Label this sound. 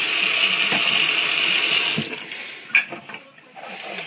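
faucet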